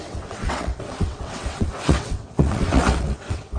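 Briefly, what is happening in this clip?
Handling noise from a large 5.11 Rush100 fabric backpack: webbing straps pulled through their retention buckles, fabric rustling and knocking, and the main compartment zipper being opened.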